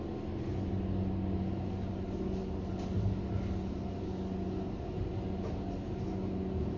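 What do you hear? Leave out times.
1979 US Elevator hydraulic service elevator car travelling up, its pump unit giving a steady low hum with a rumble from the moving car.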